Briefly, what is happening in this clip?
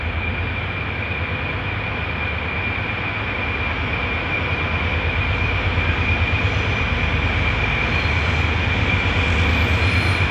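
48 class Alco diesel locomotives running under power at the head of a coal train, with a steady throbbing engine rumble and a steady high-pitched wheel squeal as the train rounds a curve.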